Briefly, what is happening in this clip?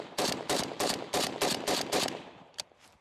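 A semi-automatic 7.62×39 rifle fired repeatedly: about ten sharp, loud shots, each trailing off in an echo.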